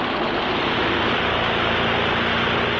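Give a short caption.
A giant four-engine propeller bomber's engines running up for takeoff: a loud, steady rush of propeller noise over an engine hum.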